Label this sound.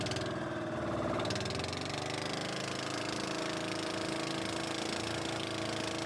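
boat engine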